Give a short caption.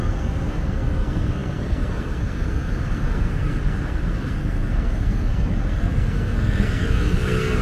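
Road traffic.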